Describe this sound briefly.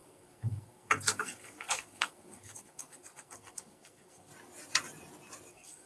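Handling noises of paper and a pen: a couple of dull thumps.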